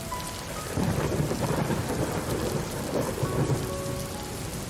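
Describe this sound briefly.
Steady rain falling.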